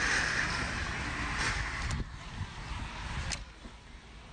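A low engine rumble from a nearby vehicle, which eases a little after about two seconds. Two sharp clicks come about two and three and a half seconds in as a Honda sportbike's ignition is switched on.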